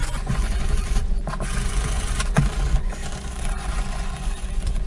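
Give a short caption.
Hand wire brush scrubbing back and forth over carved solid oak, the bristles rasping steadily as they clear the raised wood fuzz out of the v-carved detail.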